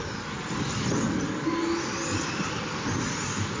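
Electric 1/10-scale 2WD RC buggies with 17.5-turn brushless motors racing on a carpet track: high-pitched motor whine rising and falling as they accelerate and brake, over a steady rush of tyre and track noise.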